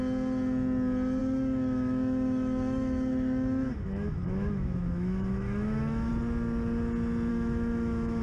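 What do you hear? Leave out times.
Polaris Axys snowmobile engine running at high, steady revs.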